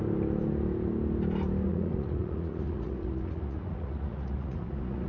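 Steady background noise of motor traffic: a low engine drone whose pitch drifts slowly, with a few faint clicks over it.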